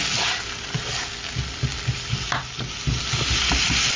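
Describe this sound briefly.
Diced onions, green peppers and garlic sizzling in a nonstick frying pan as they are sautéed and stirred with a slotted spatula.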